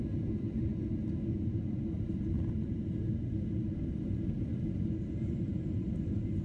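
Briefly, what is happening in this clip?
Steady airliner cabin noise heard from a window seat: a constant low rumble of the engines and the airflow around the fuselage as the plane descends toward landing.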